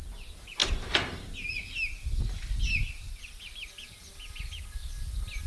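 Young black chickens peeping over and over in short, high, rising-falling chirps. A couple of sharp rustling clatters come about a second in, and again near the end.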